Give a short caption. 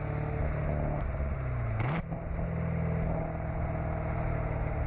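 2016 Corvette C7 Z06's supercharged 6.2-litre LT4 V8 exhaust at the tips in track mode.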